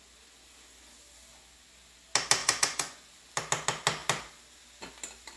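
Cooking utensil knocked rapidly against the rim of a skillet: two quick runs of sharp clicking knocks about a second apart, then a few lighter taps.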